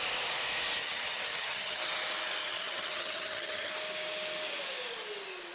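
Shop dust extractor running with a steady rushing hiss and whine, then winding down about four and a half seconds in, its whine falling in pitch as it slows. A single sharp knock near the end.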